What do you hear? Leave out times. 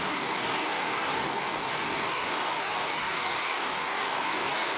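Versatile 2375 four-wheel-drive tractor's Cummins diesel engine running steadily at close range, with a steady high whine over the engine noise.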